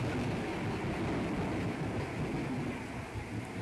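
Loud, deep rumble of thunder from a close lightning strike, slowly easing, over heavy rain.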